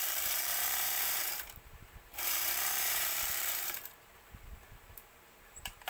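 Portable edging (overlock) machine running in two short bursts of about a second and a half each, stitching along a strip of fabric with its newly replaced needle. A few sharp clicks near the end.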